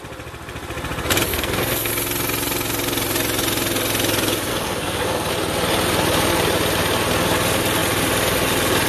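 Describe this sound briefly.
A small engine running steadily at a low, even speed.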